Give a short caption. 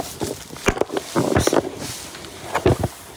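Footsteps through straw bedding with rustling, and a handful of sharp, irregular knocks.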